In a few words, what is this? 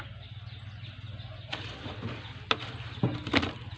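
trowel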